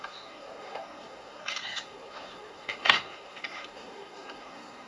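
Smartphone camera shutter sound as a photo is taken: a sharp double click about three seconds in.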